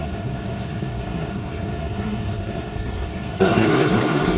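Steady rumble of machinery running. About three and a half seconds in it abruptly gets louder, with a steady drone of several tones over it.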